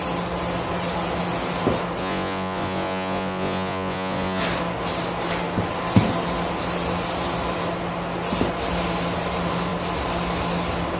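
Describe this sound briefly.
Aerosol spray can of engine paint hissing in many short bursts with brief pauses between them as it is sprayed onto the engine block.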